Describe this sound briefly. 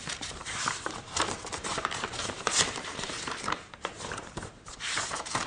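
Paper pages of an instruction booklet being turned and handled, a run of rustles and crackles with a few sharper snaps.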